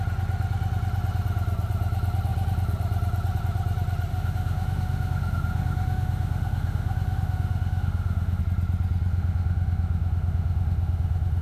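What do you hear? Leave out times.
Victory Magnum's air-cooled Freedom V-twin engine idling steadily in neutral.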